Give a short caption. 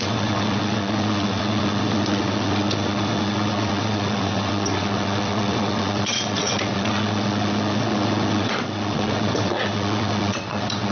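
Scattered metallic clinks and knocks as a lathe's three-jaw chuck, chuck key and die holder are handled.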